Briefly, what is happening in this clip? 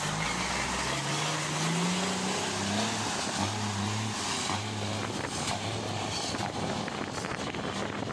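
Tri-axle dump truck's diesel engine pulling away.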